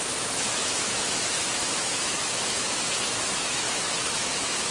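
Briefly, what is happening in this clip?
Torrential downpour.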